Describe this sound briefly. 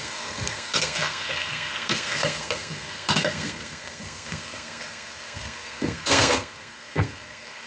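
Pork, broccoli and green beans sizzling in a stainless steel pot while a metal spoon stirs them, scraping and clanking against the pot.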